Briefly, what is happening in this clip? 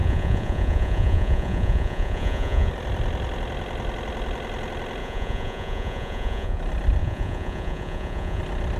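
Jungheinrich DFG 435s diesel forklift engine running at steady raised revs while its hydraulic mast is lifted.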